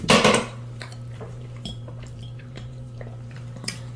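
Eating sounds close to the microphone: a short, loud noisy burst as food is picked from the plate with the fingers, then a few faint clicks. A steady low electrical hum runs underneath.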